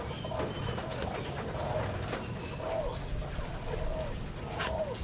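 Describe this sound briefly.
Doves cooing over and over in the background, with a couple of sharp clicks.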